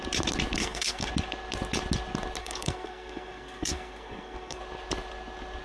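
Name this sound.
handling noise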